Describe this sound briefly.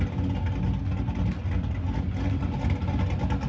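An engine running steadily, a low even hum with noise above it.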